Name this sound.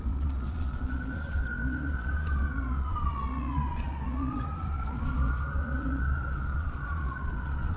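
dove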